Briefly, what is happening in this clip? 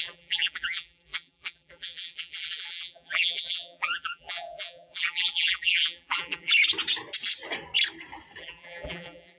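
A group of pet budgerigars chattering and warbling, in dense stretches of fast chirps broken by short gaps with only single chirps.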